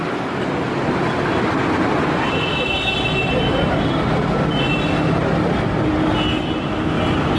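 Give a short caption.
Diesel buses and city traffic: a state transport bus drives past.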